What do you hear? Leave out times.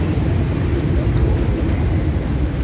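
Low, steady rumble of city traffic.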